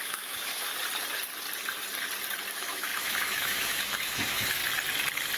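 Whole snapper and drum fish frying in hot oil in a frying pan, a steady sizzle with many small pops.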